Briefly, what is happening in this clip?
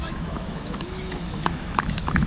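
Irregular footsteps and small knocks from a wicket keeper moving about on a dirt pitch, picked up by a helmet-mounted camera over a low rumble.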